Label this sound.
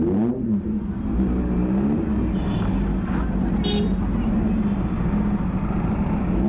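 motorcycle engine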